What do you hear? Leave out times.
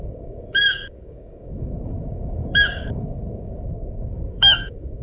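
Siberian musk deer calling.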